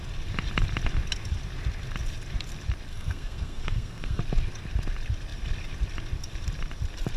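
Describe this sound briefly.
Mountain bike rolling over dirt singletrack: tyres on dirt, with the bike rattling and clicking over bumps and a steady low rumble underneath.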